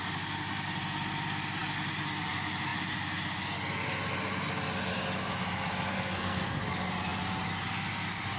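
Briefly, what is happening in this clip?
Farm tractor's diesel engine running steadily under load while pulling a rotary tiller that churns soil and plant debris.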